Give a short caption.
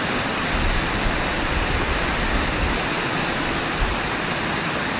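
Steady rush of river water from the Brooks River and Brooks Falls, an even hiss with no break.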